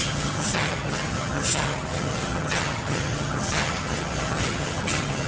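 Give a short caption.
500 kg power hammer forging a glowing steel billet.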